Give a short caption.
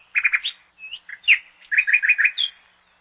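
Small birds chirping: clusters of quick, high chirps and short trills.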